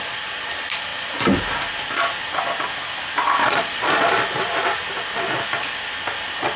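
Plastic K'nex rods and connectors clicking and snapping together as they are put together by hand: scattered sharp clicks, with a denser run of small clicks and rattling a little past halfway.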